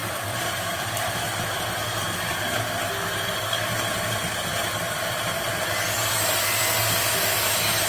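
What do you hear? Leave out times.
Niche Zero conical burr coffee grinder running steadily, grinding beans for an espresso shot: a constant motor hum with the rasp of the beans through the burrs.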